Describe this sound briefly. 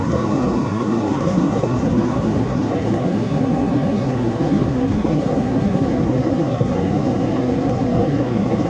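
Heavy asphalt-paving machinery running steadily: diesel engines and hydraulics working as the paver and rollers lay asphalt.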